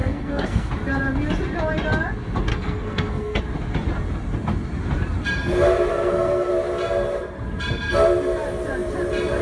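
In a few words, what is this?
train whistle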